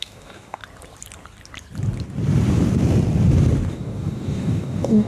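Hands slick with hair oil rubbing close to the microphone to warm the oil. A few faint sticky clicks come first, then, about one and a half seconds in, a steady, crackly rubbing takes over.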